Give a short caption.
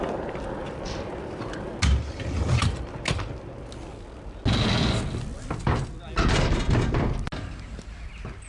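Skatepark riding: wheels rolling with a rumble over rough asphalt, broken by many sharp knocks and clacks of boards and bikes landing and hitting the ground.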